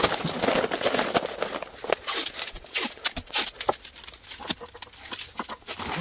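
Irregular small clicks, ticks and rustling as CSST gas tubing and its metal fitting are handled with gloved hands.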